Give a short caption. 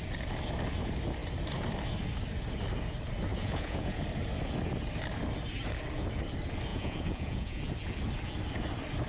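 Steady wind rush on the microphone of a camera riding on a moving mountain bike, mixed with the low rumble of the bike rolling fast over a dirt trail.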